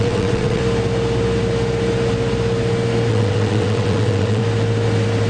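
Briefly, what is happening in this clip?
Cessna 150's four-cylinder Continental O-200 engine and propeller heard inside the cockpit during the landing, a steady drone.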